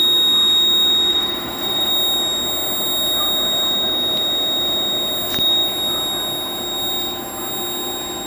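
Steady high-pitched electrical whine from a running homemade coil-driving circuit with hand-wound copper coils. One sharp click about five and a half seconds in.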